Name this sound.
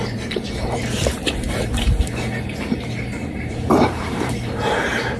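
breathing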